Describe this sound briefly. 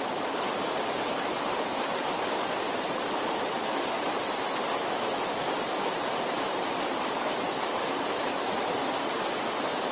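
Fast-flowing mountain river rushing steadily, a loud even wash of water with no breaks.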